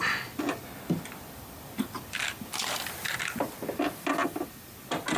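Scattered faint clicks and clacks of an old cassette deck's push buttons being pressed and the deck handled, irregular and spread across the whole stretch.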